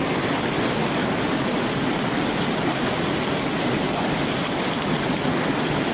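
Flash-flood torrent of muddy water rushing down a street, a loud, steady rushing noise.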